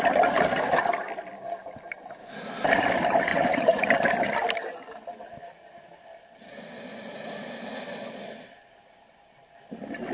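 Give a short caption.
A scuba diver breathing through a regulator underwater: long, loud gurgling bursts of exhaled bubbles alternate with shorter, quieter hisses of inhalation, a few slow breaths in all.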